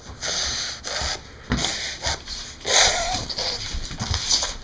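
A toddler huffing and breathing right against the microphone in short bursts, with rubbing noises as she presses up to it. The loudest huff, about three seconds in, carries a short voiced sound.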